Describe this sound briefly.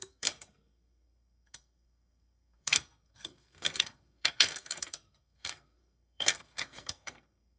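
A clothes hanger clicking and clattering against metal in short, irregular clusters of sharp knocks, with brief silent gaps between them.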